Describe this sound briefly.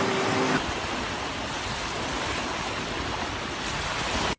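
Steady rushing noise of surf on a sandy beach.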